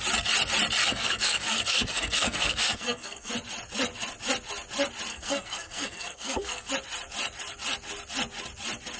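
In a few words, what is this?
hand saw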